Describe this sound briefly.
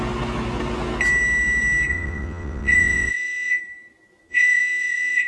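Microwave oven running with a steady hum.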